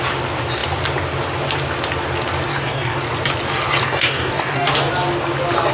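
Meat curry simmering in a metal kadhai, a steady bubbling hiss, with a few light clicks of a metal spoon against the pan as it is stirred. A steady low hum runs underneath.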